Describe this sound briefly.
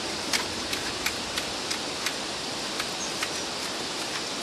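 Steady outdoor hiss with a brighter high band.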